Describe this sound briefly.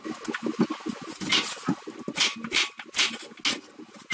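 Kitchen knife cutting raw peeled quince into cubes on a wooden cutting board: the blade knocks sharply on the board each time it goes through.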